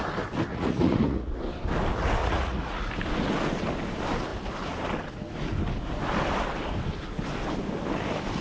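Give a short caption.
Wind rushing over the microphone of a helmet or body camera while skis carve and scrape through choppy, cut-up snow.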